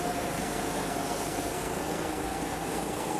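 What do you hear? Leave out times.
Go-kart engine heard from on board, its revs climbing in long pulls and dropping back sharply several times as the kart goes from straights into corners.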